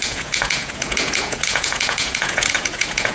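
A thin paintbrush swirled and worked in a wet cell of an alcohol-activated makeup palette, giving a quick, irregular run of light clicks and ticks as the brush knocks and scrapes against the plastic palette, several a second. The brush is being saturated with alcohol to load its bristles with pigment.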